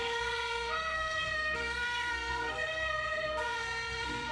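Two-tone emergency siren (German Martinshorn) of a fire-brigade ambulance on a call, its two notes alternating about once a second over the vehicle's low engine rumble.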